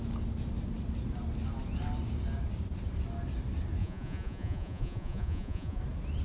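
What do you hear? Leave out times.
A puppy whimpering faintly in a few short, high squeaks over a low steady rumble.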